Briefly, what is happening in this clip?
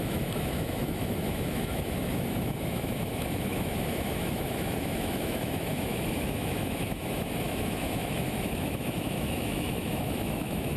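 Wind rushing hard over the wing-mounted camera's microphone as a hang glider flies, a loud steady buzzing noise likened to a mosquito.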